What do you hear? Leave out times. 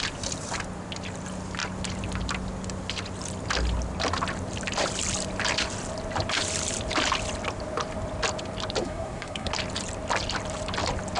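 Small waves slapping and splashing against the hull of an 11 ft Snark sailboat under sail, in many small irregular splashes.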